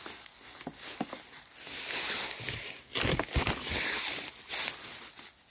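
Rustling and crunching of dry leaf litter and soil as a mushroom is dug out of the forest floor, with a few louder scrapes about three seconds in.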